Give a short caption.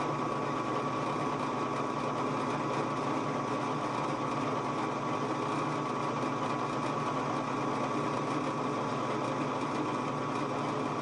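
Drill press running steadily.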